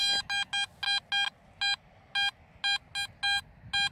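Garrett AT Max metal detector sounding on a buried target: over a dozen short beeps at one pitch, in uneven runs, as the coil is swept back and forth over the spot. It is a repeatable signal, which the detectorist hears as 'a bit solid'.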